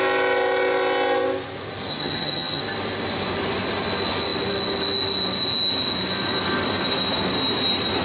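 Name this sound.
freight train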